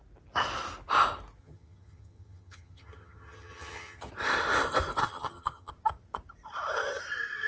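A young woman's soft, breathy gasps and sighs of excitement: two short breaths about half a second in, then a longer stretch of heavy breathing, turning into a strained, whining sound near the end.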